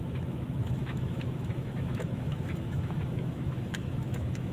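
Small fishing boat's engine idling as a steady low hum, with a few faint clicks over it.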